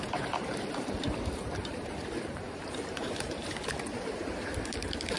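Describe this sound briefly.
Steady wash of sea water, with scattered light clicks and taps.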